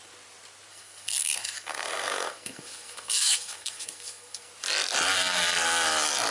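Clockwork motor of a wind-up toy mouse buzzing in bursts: one of about a second, a short one, then a longer run of nearly two seconds near the end.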